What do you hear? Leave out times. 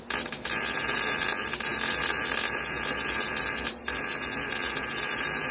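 Welding arc from a Lincoln wire-feed welder laying beads on a steel air tank: a steady loud crackling sizzle with a few short breaks where the trigger is let off.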